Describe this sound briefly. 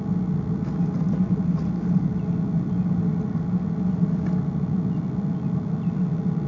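A steady low hum or rumble runs throughout.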